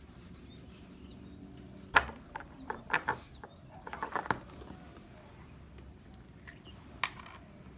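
A handful of sharp clicks and taps from small objects being picked up and set down on a desk, clustered in the middle and once more near the end. Faint bird chirps sound in the background.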